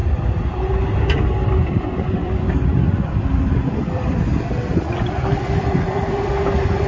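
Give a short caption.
Heavy diesel machinery running steadily, with a held whine over a low rumble.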